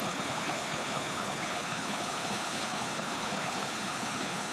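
Handheld gas torch burning with a steady, even hiss, its blue flame playing on the steel jaw of an adjustable wrench to heat a bent lip before it is hammered straight.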